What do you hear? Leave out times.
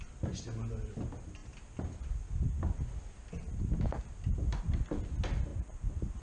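Irregular footsteps and thumps, with debris crunching underfoot, on a rubble-strewn floor and wooden stairs.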